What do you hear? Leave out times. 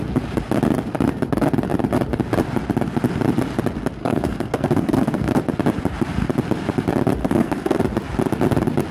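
Fireworks display.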